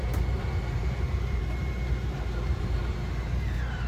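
RV slide-out's electric motor running as the bedroom slide retracts: a steady high whine over a low rumble, the whine winding down and stopping near the end as the slide closes fully in.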